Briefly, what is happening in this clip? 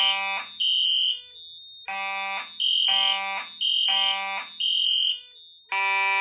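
Fire alarm horns on linked Simplex panels sounding in alarm, in the temporal-three pattern: three short blasts, a pause, and again, repeating. At least two horns are heard, blasting out of step with each other.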